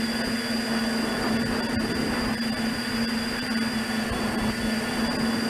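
RCExplorer Tricopter V4's brushless motors and propellers running steadily in flight, picked up by the onboard camera: a steady hum with a thin high whine over a rushing noise. The sound cuts out for a split second near the end.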